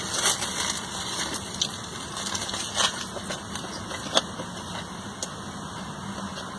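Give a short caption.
Plastic wrap around a sub sandwich crinkling and crackling irregularly as it is handled and peeled back.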